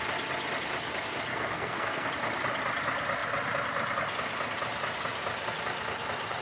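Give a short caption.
Scania 470 hooklift truck's diesel engine idling steadily, with a clattering, knocking beat.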